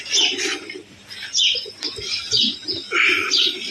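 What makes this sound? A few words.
birds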